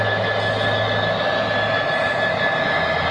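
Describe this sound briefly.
Model train of grey bogie box wagons rolling along the track: a steady rolling noise with faint high whining tones that slide slowly in pitch.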